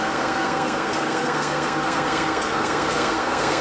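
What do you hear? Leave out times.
Home-movie film projector running.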